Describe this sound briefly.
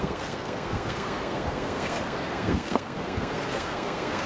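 Ocean surf washing up a shallow sandy beach, a steady rush of breaking and receding waves, with wind buffeting the microphone.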